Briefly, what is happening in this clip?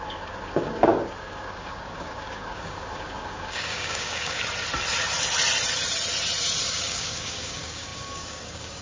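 Pork and chicken frying in a stainless steel pot while being stirred.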